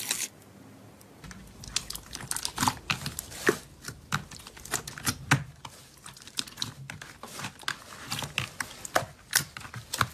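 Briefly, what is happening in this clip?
Hands squeezing and kneading thick slime: a dense run of sticky pops and crackles.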